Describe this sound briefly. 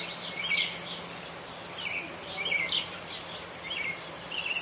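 Several songbirds singing and calling, a scatter of short high chirps and whistles.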